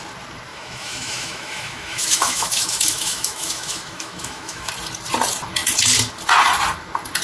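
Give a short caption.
Kitchen knife chopping garlic and vegetables on a cutting board: runs of quick, sharp taps with pauses between them.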